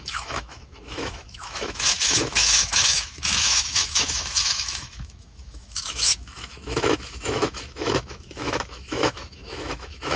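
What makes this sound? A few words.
ice chewing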